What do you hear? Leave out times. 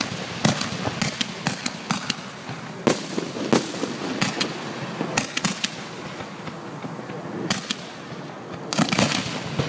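Fireworks display.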